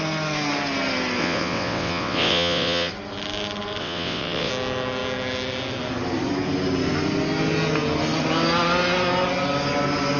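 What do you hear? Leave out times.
Several two-stroke minimoto (pocket bike) racing engines, their pitch falling and climbing over and over as the bikes brake for corners and accelerate out.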